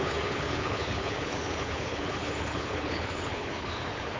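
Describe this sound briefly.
KiHa 183 series diesel train running past and fading steadily into the distance.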